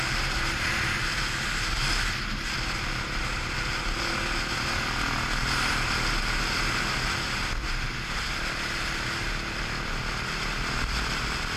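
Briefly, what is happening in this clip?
Kawasaki dirt bike engine running steadily as the bike rides along at speed, with wind rushing over the helmet-mounted camera.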